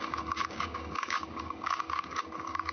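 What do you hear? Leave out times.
Plastic 2x2 speed cube being scrambled by hand: its layers clicking and clacking in quick, irregular turns.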